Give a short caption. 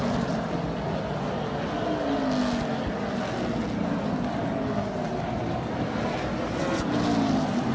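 Super late model stock cars' V8 engines running laps on a short oval, one car after another going past, each engine note dropping in pitch as it goes by.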